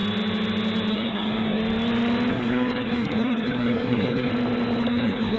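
Electric motors and propellers of an FPV drone, heard close from its onboard camera: a loud, steady whine whose pitch wavers slightly up and down as the throttle shifts in flight.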